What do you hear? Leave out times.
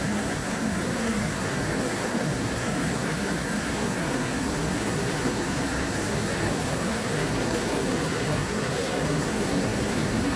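Single-stage plastic recycling and granulation line running: a loud, steady machine drone with a constant hum under a wash of mechanical noise.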